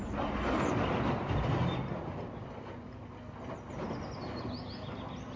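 Wheel loader's diesel engine running while a bucketload of dirt pours into a dump truck's bed, the rushing pour loudest about a half to two seconds in. Birds chirp later on.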